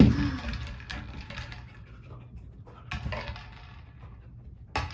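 Hard food pellets rattling inside a plastic blender bottle as a dog paws and noses it, rolling it about to shake the pellets out. The rattling comes in separate bursts: near the start, about a second in, around three seconds in and again near the end.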